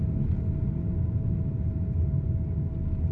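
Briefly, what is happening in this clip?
Cabin noise of a twin-engine jet airliner on its landing rollout just after touchdown.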